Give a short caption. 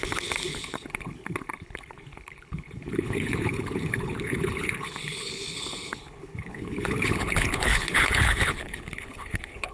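Scuba diver breathing through a regulator underwater.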